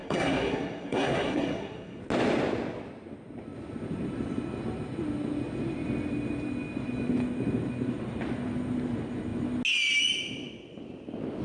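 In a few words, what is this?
fireworks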